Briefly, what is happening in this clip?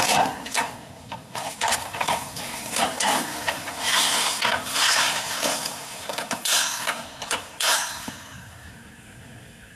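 A portable cassette-gas heater being set up and lit: a run of plastic and metal clicks and knocks as it is handled, its gas canister fitted and its ignition knob turned, with some rustling of nylon clothing.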